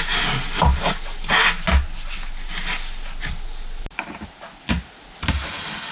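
Handling knocks of wooden clamp blocks and a metal bar clamp on a workbench, with two heavier clunks about a half and one and a half seconds in. After a sudden drop in background about three and a half seconds in, a few light clicks of a steel blade set against a wooden block.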